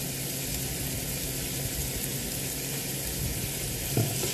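Diced mixed vegetables sizzling steadily in butter and oil in a multicooker pot while being stirred with a spatula, with a faint low hum underneath.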